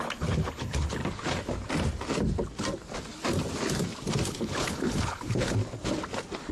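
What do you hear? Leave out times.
Kayak being paddled on a river: uneven swishes and splashes of paddle strokes in the water.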